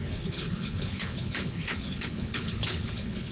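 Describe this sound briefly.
Ratchet socket wrench clicking as it is worked back and forth on the bolts of a truck's front wheel spindle.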